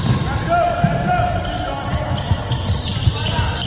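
Basketball game in a gym: the ball bouncing on a hardwood court, sneakers squeaking briefly about half a second in, and indistinct voices of players and spectators.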